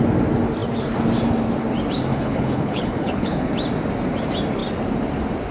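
Small wild birds chirping: a scatter of short, high calls in the second half, over a steady low background rumble.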